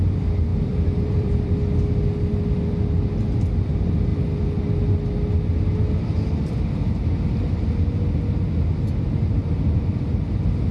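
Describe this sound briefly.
Airbus A320 cabin noise on approach: a steady low rumble of the engines and the airflow past the fuselage.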